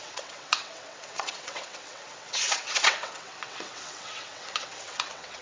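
An A6 six-ring binder being handled: its soft plastic cover and paper pages give light clicks and taps, with a short rustle of pages about two and a half seconds in.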